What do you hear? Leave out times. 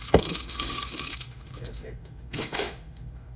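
Ice cubes rattling and clinking in a plastic cup of iced coffee as it is handled, with several sharp knocks.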